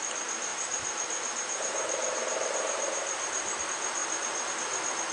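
A faint, steady, high-pitched pulsing trill runs throughout, with a brief low hum about two seconds in.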